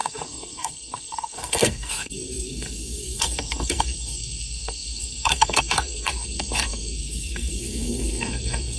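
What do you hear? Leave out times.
Scattered plastic clicks, taps and scrapes from hands and a small screwdriver working at the back of a 2003 Honda Element's HVAC control panel while its bulbs are changed.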